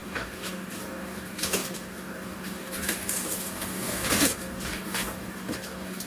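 A knife slitting the packing tape on a cardboard box, with scattered taps and rustles of the box being handled. There is a louder scrape about four seconds in and a sharp click near the end, over a steady low hum.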